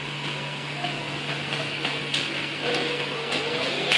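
Steady low hum and hiss of background noise, with faint voices talking in the background near the end.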